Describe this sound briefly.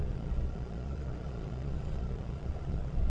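Road and engine noise inside a car driving on a snow-covered highway: a steady low rumble.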